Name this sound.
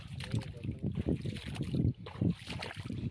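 water sloshing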